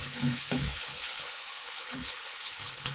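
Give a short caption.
Chopped onions and garlic sizzling as they fry in hot oil in a nonstick kadhai, with a few scrapes of a wooden spatula stirring them.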